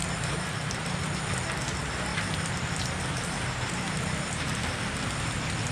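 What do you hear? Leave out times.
Steady light rain, a drizzle falling, with a low steady hum underneath.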